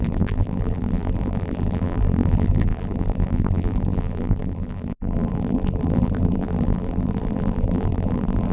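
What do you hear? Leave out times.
Wind buffeting the microphone of a bike-mounted action camera, a steady, bass-heavy rumble mixed with road noise from a road bike riding at speed.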